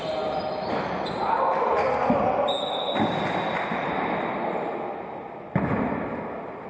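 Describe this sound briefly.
A basketball bouncing repeatedly on a hardwood gym floor as players dribble and play, with players' voices in the echoing hall.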